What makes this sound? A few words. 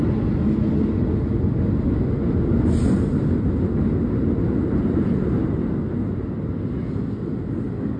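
subway train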